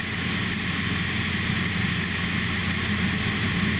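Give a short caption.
Steady rush of wind over a tail-mounted action camera, with the drone of a Cessna 172RG Cutlass's engine and propeller in flight underneath.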